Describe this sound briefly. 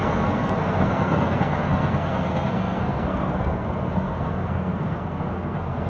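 Passing train.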